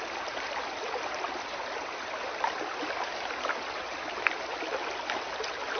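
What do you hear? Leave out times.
Small brook babbling over rocks and a low cascade: a steady rush of water with a few brief splashes standing out.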